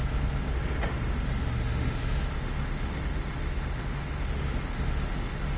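Car engine idling with a steady low hum, heard from inside the car's cabin, with a faint click about half a second in.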